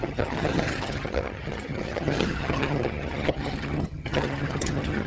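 Electric mountain bike clattering over a rough, rocky trail: a steady low rumble with many irregular knocks and rattles as the bike is jolted.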